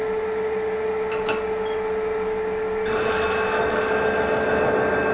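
Watch-lapping machine running with a steady hum while a watch case is held against its abrasive surface, putting a mirror finish on a bevel. The rubbing grows louder and harsher about two and a half seconds in.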